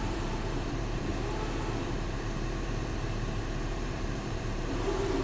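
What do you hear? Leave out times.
A diesel engine running steadily at idle, a constant low drone with a steady hum under it.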